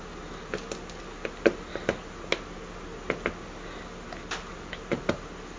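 Irregular light taps and clicks of fingers and jalapeño pepper rings against a cutting board as the seeds are pushed out by hand, the sharpest a little over a second in.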